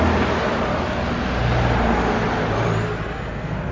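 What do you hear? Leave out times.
Jet airliner engines running throughout.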